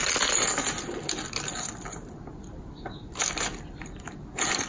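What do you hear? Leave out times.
Keys jangling on a keyring and a metal key clicking and scraping against the plastic casing of a 2015 Jeep Cherokee key fob as the fob is prised open. The handling comes in short bursts of rustling, with single sharp clicks now and then.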